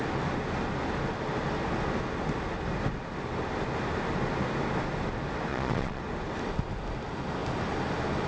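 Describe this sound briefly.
Steady road and engine noise inside a moving truck's cab.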